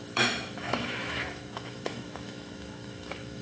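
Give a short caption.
Metal spoon stirring thick egg batter in a glass bowl.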